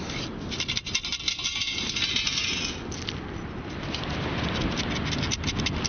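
Sand and shell fragments rattling in a perforated beach sand scoop as it is shaken to sift out a buried find. It comes in two spells of dense clicking, the first about half a second in and the second near the end.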